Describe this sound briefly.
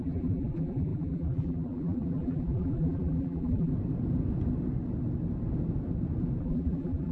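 Steady low drone of an Airbus A380 heard from inside the cabin in flight, from its Rolls-Royce Trent 900 engines and the rush of air past the fuselage. A few faint clicks sound here and there.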